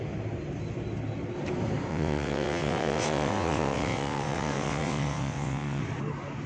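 Steady rumble of a motor vehicle running, with a few faint sharp metallic clicks from a screwdriver working the washer off a car's rear wheel hub.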